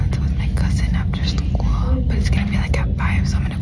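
A young woman whispering close to the microphone over a steady low rumble.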